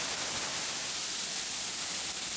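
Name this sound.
stream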